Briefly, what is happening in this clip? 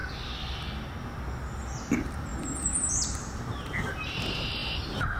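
Birds calling.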